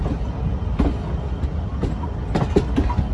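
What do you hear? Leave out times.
Passenger train rolling on the rails, its wheels clicking sharply and irregularly over rail joints and points above a steady low rumble.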